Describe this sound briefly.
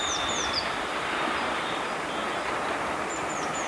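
A Hunslet Austerity 0-6-0 saddle tank steam locomotive draws near with its train, running steadily and growing louder.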